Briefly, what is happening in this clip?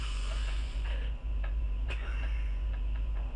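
A steady low hum with a light hiss, and a few scattered clicks and knocks as a small figurine is handled on a hardcover book.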